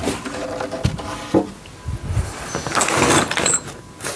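Flat-pack cabinet panels being handled and set down in a cardboard box: a few light knocks near the start and about one and a half seconds in, then a sliding scrape around three seconds in.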